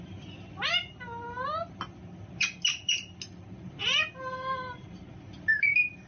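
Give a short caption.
Alexandrine parrot calling in short bursts.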